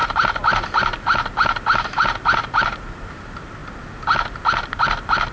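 Airsoft rifle firing a rapid string of semi-automatic shots, about three a second, each a short sharp crack with a ringing tone; about ten shots, a pause of over a second, then four more near the end.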